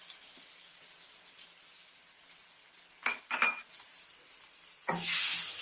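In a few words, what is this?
frying onions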